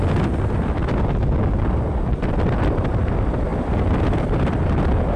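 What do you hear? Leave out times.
Motorcycle riding along a road, its engine running under a heavy rush of wind buffeting the microphone.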